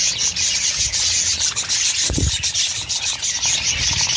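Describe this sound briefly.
A flock of budgerigars chattering and chirping nonstop in a dense, high-pitched twitter.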